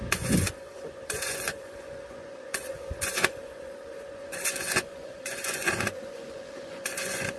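Electric arc welding on a truck's steel exhaust pipe: the arc crackles and sizzles in short bursts of under half a second, about one every second, with a steady hum underneath.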